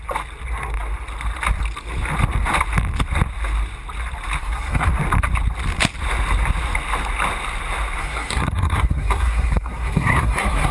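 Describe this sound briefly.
Water rushing and splashing past a racing A Class catamaran's hull as it sails fast upwind, with wind buffeting the microphone.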